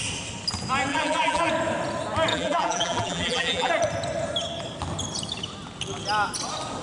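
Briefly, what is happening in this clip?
Live court sound of a basketball scrimmage in a large, echoing hall: a basketball dribbling on a hardwood floor, sneakers squeaking in quick bursts, and players calling out.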